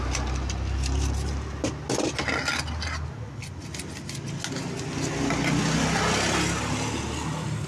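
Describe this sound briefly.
Plastic clicks and clacks as a Tamiya Mini 4WD car's chassis, body shell and small parts are handled and set down.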